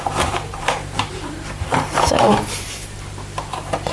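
Scattered light clicks and knocks of household things being handled, with one louder knock-and-rustle about two and a half seconds in.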